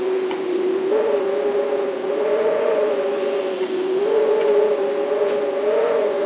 Whistling Wind in Window 3 RX
Winter wind whistling through a crack in the window. Cleaned up a few thumps in iZotope RX.